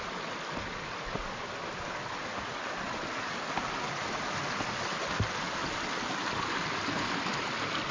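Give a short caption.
Steady rushing of a stream over rocks.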